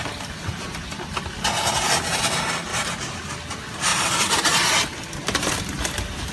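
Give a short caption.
Packing tape being ripped off a styrofoam box and the lid pulled free.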